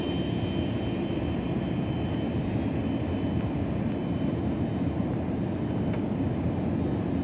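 Cabin noise of an Airbus A321neo jet airliner coming in to land: a steady, dense rumble of engines and rushing air, with a thin high whine that fades out about two and a half seconds in.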